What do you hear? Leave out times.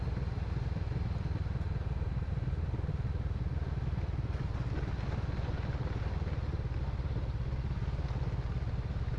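Motorcycle engine running steadily at low revs as the bike rolls down a gravel track, with a constant low rumble and a hiss of tyre and gravel noise over it.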